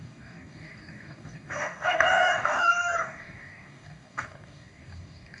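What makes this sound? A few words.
rooster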